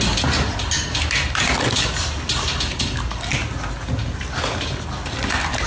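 Wire crate door rattling and clicking irregularly as husky puppies and a white cat push and scramble against it.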